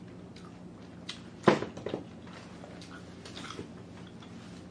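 Close-up wet chewing and mouth smacking of steamed bullet squid, with a few sharp clicks, the loudest about one and a half seconds in.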